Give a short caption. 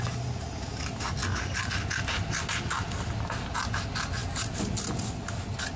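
Scissors cutting a folded sheet of paper into a leaf-shaped template: a faint run of short snips with paper rustling in between.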